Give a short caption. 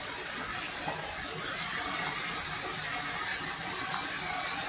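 Cubed pork fat and chopped onion sizzling steadily in a frying pan.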